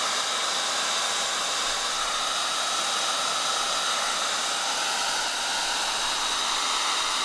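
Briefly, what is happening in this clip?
Handheld hair dryer blowing continuously to dry wet watercolour paint, with a steady high whine and a lower tone that wavers up and down as it is moved over the paper.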